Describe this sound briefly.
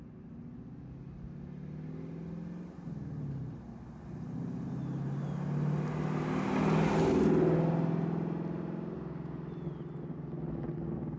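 Ford Mustang Mach 1's 5.0-litre V8 with a Steeda H-pipe mid pipe, stock catalytic converters and the factory active exhaust in Normal mode, driving past.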